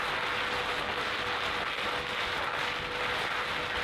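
Thin plastic bag crinkling and rustling as it is squeezed and kneaded by hand, working soaked soy chunks through oil and spices. A faint steady hum sits underneath.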